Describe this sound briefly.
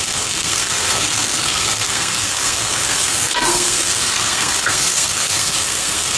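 Chopped onions sizzling in oil on a large iron sadj pan, with a steady hiss.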